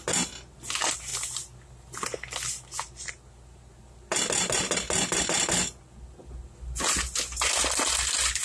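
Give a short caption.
A bag of cornstarch crinkling and rustling in a series of short bursts as it is handled and scooped from with a measuring spoon.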